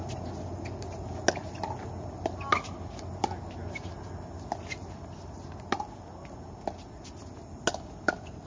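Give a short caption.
Pickleball rally.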